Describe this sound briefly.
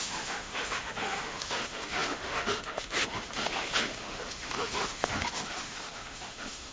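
Several German Shepherds playing, with short whines and barks among the noise of their running.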